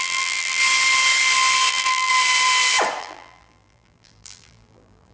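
Air ratchet running at a steady high whine with a rush of exhaust air as it unscrews a spark plug; it stops about three seconds in, the pitch dropping as it spins down. A sharp click near the end.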